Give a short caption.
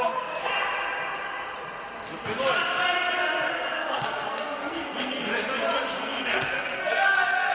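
Futsal ball being kicked and bouncing on an indoor hall floor: several sharp thuds.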